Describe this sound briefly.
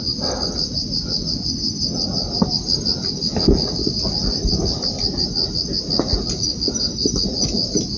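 A night-time insect chorus: a steady, fast-pulsing high trill with a fainter, higher trill coming and going.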